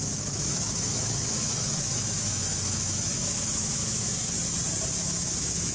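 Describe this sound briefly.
Steady outdoor background: a constant high-pitched hiss over a low, even rumble like distant engines, with no calls or sudden sounds.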